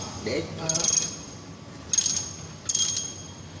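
Ratchet wrench clicking in short bursts, about four of them, with a high metallic ring, as the bolts on a Y-strainer's cover flange are tightened down during reassembly.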